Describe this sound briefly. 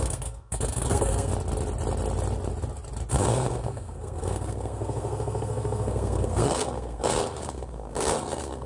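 LS2 V8 engine running loud and being revved several times, with sharp surges over a steady low rumble.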